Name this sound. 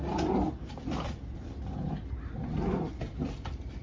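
dog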